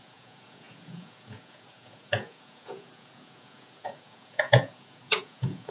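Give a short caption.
Light, irregular clicks and taps of hands handling small plastic DuPont jumper-wire plugs and a circuit board in its metal drive case, with a few soft handling rustles.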